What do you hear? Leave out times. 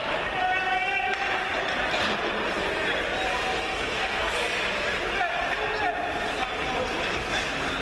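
Ice-rink crowd noise during a youth hockey game: spectators talking and calling out over a steady haze of arena sound.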